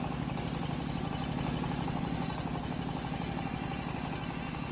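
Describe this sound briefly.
Home-built engine-driven bandsaw mill running steadily, its blade sawing through a teak log for much of the time.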